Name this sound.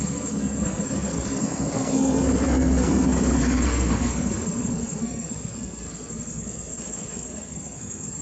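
engine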